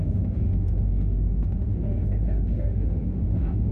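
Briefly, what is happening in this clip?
Airbus A320-family jet airliner's engines at takeoff power heard from inside the cabin: a loud, steady, deep rumble through the takeoff roll.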